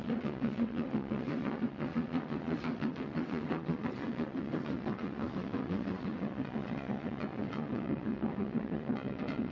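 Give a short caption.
LMS Hughes 'Crab' 2-6-0 steam locomotive No. 13065 hauling a train of coaches across a girder bridge, the wheels clattering over the rail joints in a steady run of sharp clicks.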